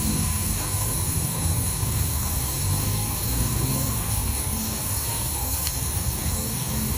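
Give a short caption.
Engraving machine spindle running with its cutter cutting letters into a plastic sign plate: a steady mechanical whir with a faint high whine.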